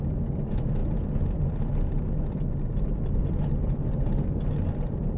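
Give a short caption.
Steady road noise heard from inside a pickup truck's cab driving on a dirt road: a low drone of the engine and tyres, with scattered faint ticks.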